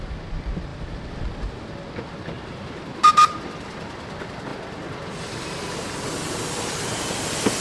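A 12-inch gauge diesel locomotive arriving with its passenger train: two short toots of its whistle about two and a half seconds in, then the train's running noise grows steadily louder as it rolls in, with two sharp clicks near the end.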